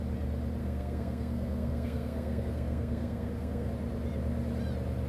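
Ferry engine running steadily with the rush of its churning wake, and a few faint seagull calls over it.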